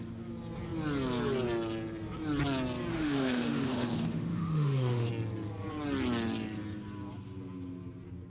Silverstone Circuit, Towcester, UK - british motorcycle grand prix 2021 ... moto grand prix ...
moto grand prix free practice two ... maggotts ... dpa 4060s to Zoom H5 ...
27 August 2021, ~14:00